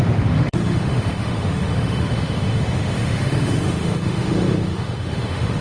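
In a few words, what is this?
road traffic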